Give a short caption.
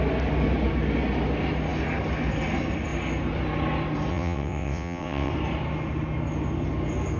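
Class 37 diesel locomotive's English Electric V12 engine running steadily in the distance, a low constant drone.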